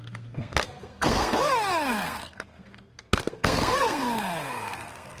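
Impact wrench spinning the 19 mm lug nuts off a front wheel. Two long bursts, each whirring up and then sliding down in pitch over about a second and a half, with short clicks and knocks between them.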